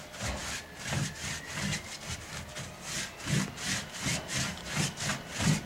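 Brush scrubbing paint onto a large hanging canvas: rapid scratchy back-and-forth strokes, about three a second, with soft thuds of the canvas against the wall, growing louder in the second half.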